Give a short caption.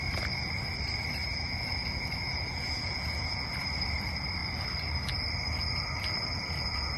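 Night insects chirring steadily in two constant high-pitched bands, over a low rumble from the handheld microphone being carried.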